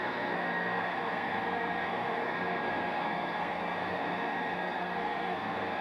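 Polamco Tarnow TUJ-50M engine lathe running under power: a steady hum with several steady whining tones.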